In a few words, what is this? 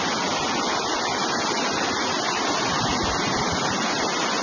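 waterfall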